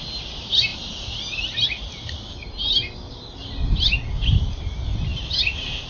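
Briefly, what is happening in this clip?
Small songbirds chirping.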